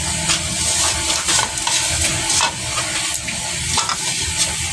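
Kitchen handling sounds over a steady hiss: scattered light clicks and taps as shredded banana heart is dropped by hand from a clay pot into coconut milk in a metal wok.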